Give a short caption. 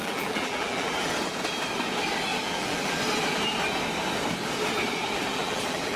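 Freight train cars, center beam flat cars and tank cars, rolling past at speed, their wheels rumbling and clattering over the rails.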